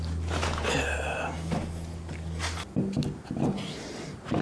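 A steady low hum that stops abruptly a little before three seconds in, then a few knocks and a louder thump near the end as a steel tractor front wheel with a new tire is handled and set onto the hub.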